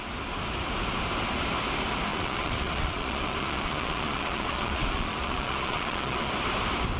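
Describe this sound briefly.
Steady roar of a waterfall and whitewater rushing through a rock gorge, with wind buffeting the microphone in a low, uneven rumble.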